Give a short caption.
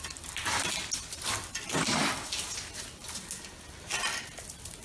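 Heavy rusted steel shield plate being lifted, turned around and set back down on cardboard packing: a series of scrapes and dull knocks.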